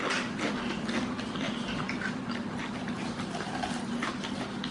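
Potato chips being crunched and chewed in the mouth, with a few sharp crunches at the start and then quieter chewing. A steady low hum runs underneath.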